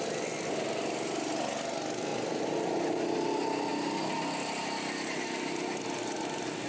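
Several small single-cylinder go-kart engines running on the track, their notes rising and falling and overlapping as the karts speed up and slow down.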